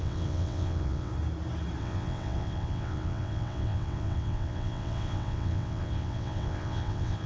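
Monster truck engines running, a loud, steady, low-pitched sound that holds without a break.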